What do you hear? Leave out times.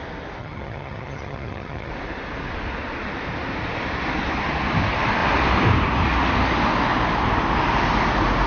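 Road traffic.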